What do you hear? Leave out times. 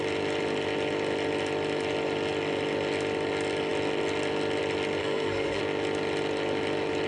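Aquarium air pump running: a steady electric hum made of several even tones, over a constant hiss.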